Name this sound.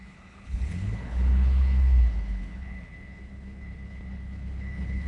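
car engine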